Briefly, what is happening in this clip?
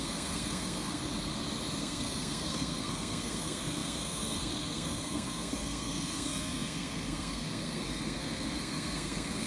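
C-130 Hercules turbine noise on the ground during start-up: a steady, loud roar with a thin high whine that stays level throughout.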